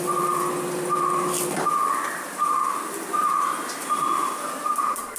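A high whistle-like tone repeating evenly, about one short note every three-quarters of a second, stopping near the end. A low steady hum cuts off with a click about one and a half seconds in, and a few sharp clicks come just before the end.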